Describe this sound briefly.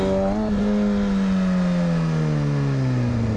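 Sportbike engine revving hard and falling back in long sweeps as the rider lifts into wheelies.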